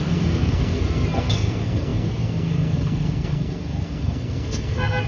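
Metal tongs clink against a wok as battered bananas are turned in hot frying oil, over a steady low traffic rumble. A short vehicle horn toots about four and a half seconds in.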